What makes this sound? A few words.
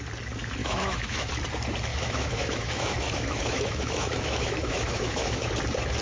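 pouring water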